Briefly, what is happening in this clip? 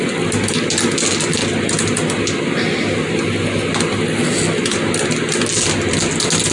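Sprinkles dropped by the pinch onto a foam craft and the paper around it, landing as a scatter of small irregular ticks and clicks over a steady low hum.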